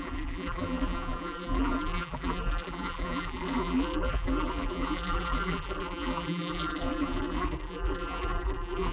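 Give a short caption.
Dirt bike engine revving up and down constantly as it is ridden over rough singletrack, with clattering knocks over a heavy low rumble.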